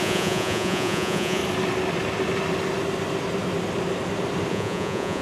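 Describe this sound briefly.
Car driving noise heard from inside the cabin: engine and tyres on a snow-covered road, a steady rumble with a thin tone that slowly rises in pitch.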